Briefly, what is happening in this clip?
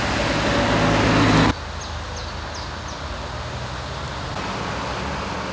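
Cars and a van driving past on a wet road, a steady rush of tyre and engine noise.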